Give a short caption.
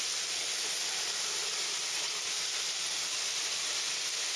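Railway ballast plow on a moving car scraping and shoving crushed-rock ballast along the rail as the car rolls: a steady, loud hiss of grinding stone.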